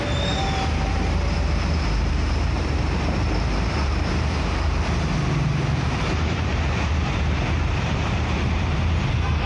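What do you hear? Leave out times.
Heavy road traffic at a railway level crossing: truck and motorcycle engines running as vehicles move off across the tracks.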